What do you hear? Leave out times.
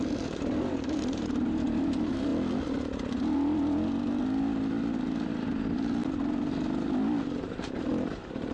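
Dirt bike engine revving up and down with the throttle as it is ridden.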